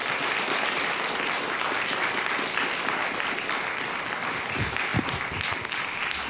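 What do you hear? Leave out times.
An audience applauding.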